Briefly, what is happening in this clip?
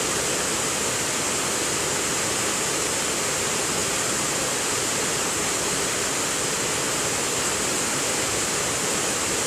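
Waterfall plunging into a rocky pool: a loud, steady, unbroken rush of falling water.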